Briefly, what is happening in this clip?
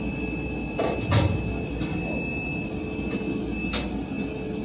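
Steady low machine rumble inside a steel hull, with a constant thin whine over it and a few sharp knocks.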